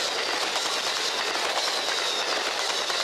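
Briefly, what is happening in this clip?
Amtrak passenger train's stainless-steel cars rolling past at speed, wheels clattering on the rails with a high-pitched wheel squeal at times.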